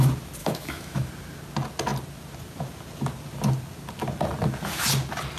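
Small blade scraping and clicking at the rim of a freshly drilled hole in a hard black plastic container, trimming away the drilled plastic burrs so the fitting will sit tight. It comes as an irregular run of light clicks and scrapes, loudest just after the start.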